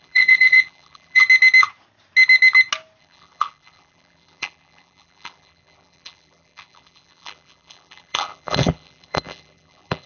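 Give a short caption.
HaUZ Living Basics quartz alarm clock's alarm beeping.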